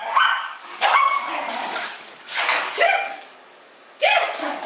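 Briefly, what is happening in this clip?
Jack Russell terriers barking and yipping in quick runs of high-pitched calls.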